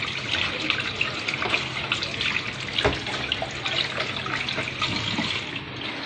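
Steady hiss of running water, with scattered small clicks and one sharper knock about three seconds in.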